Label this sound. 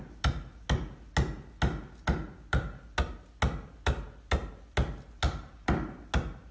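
adze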